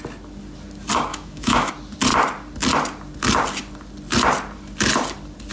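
Santoku knife chopping a red onion on a wooden cutting board. About seven sharp chops come a little over half a second apart, starting about a second in.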